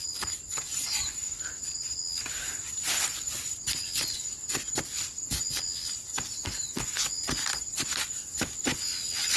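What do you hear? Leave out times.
A long-handled metal digging spade jabbing and scraping into soil and roots, making irregular sharp knocks and clicks as clods are loosened and thrown aside. Insects keep up a steady high trill with short repeated chirps behind it.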